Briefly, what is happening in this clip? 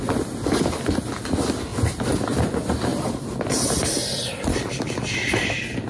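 Handling noises of a tote bag being packed.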